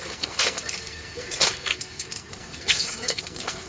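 Handling noise of landing a fish through an ice hole: scattered light clicks and rustles of hands, clothing and fishing gear, with a few sharp ticks spread through.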